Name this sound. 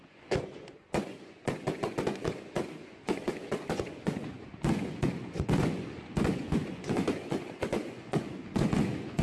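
fireworks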